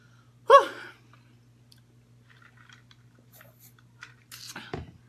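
Close-up mouth sounds of a person eating: a short loud voiced sound about half a second in, then faint chewing and lip clicks, and a sip drawn through a straw near the end.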